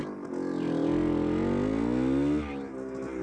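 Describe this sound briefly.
The single-cylinder two-stroke engine of a 1971 Bultaco Matador MK4, fitted with a new cylinder and piston, running as the bike is ridden.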